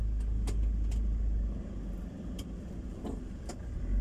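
Street traffic dominated by small motorcycle engines: a heavy low engine rumble for the first second and a half that then drops away, a few scattered light clicks, and a swell of engine rumble as a motorcycle passes close near the end.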